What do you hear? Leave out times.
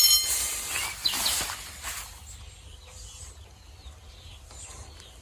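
Outdoor ambience of birds chirping and singing over a steady low wind rumble on the microphone.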